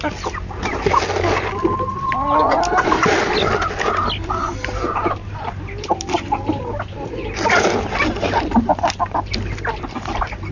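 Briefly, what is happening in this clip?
A mixed flock of free-range heritage chickens clucking and calling as they feed, with many short sharp clicks among the calls.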